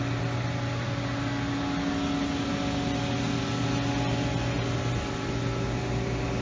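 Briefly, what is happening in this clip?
Steady hum of a powered-up, idling Haas MDC 500 CNC mill-drill centre.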